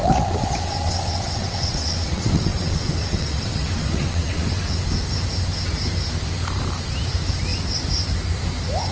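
Tropical forest ambience: faint pulsing insect chirps over a low steady hum, with a drawn-out whistle-like tone that rises and then holds steady for about three seconds at the start, returning near the end.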